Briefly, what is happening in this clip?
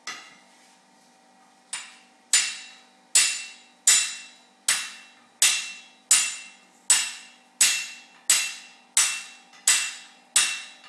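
Blacksmiths forging red-hot iron on an anvil, a hand hammer and a striker's sledge working together.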